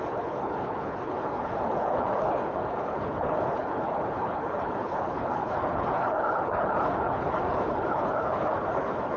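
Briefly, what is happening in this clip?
Blizzard wind howling steadily, swelling and easing in gusts.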